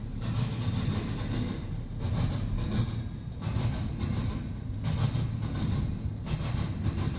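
Norfolk Southern double-stack intermodal train rolling past close by: a steady low rumble of steel wheels on rail, with a rush of clatter and rattle swelling about every second and a half as the well cars' wheel trucks go by.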